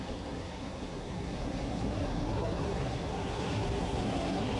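Ocean surf breaking and washing up a sand beach, the rush of white water swelling slowly toward the end.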